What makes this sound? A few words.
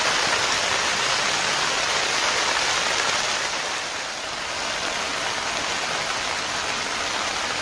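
rain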